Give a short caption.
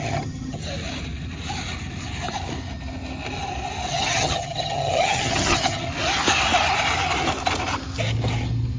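Axial Wraith Spawn radio-controlled rock crawler driving over rocks: its electric motor and gears whine, wavering in pitch with the throttle, while the tyres and chassis scrape and knock on stone.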